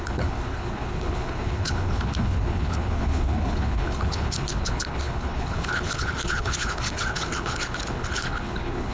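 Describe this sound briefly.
Fidget cube worked with the fingers right at the microphone.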